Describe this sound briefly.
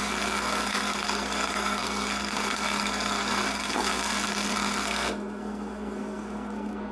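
Electric arc welding on steel, the arc crackling and sizzling in two long runs.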